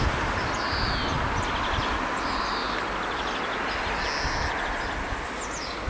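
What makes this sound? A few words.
insects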